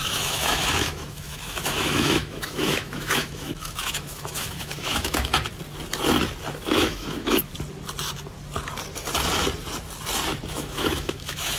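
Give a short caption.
Close-miked crunching of soft shaved ice and freezer frost being bitten and chewed, one irregular crunch after another.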